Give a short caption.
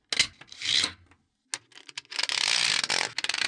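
Small neodymium magnet balls clicking sharply as rows snap onto a sheet of balls, in scattered single and quick clicks.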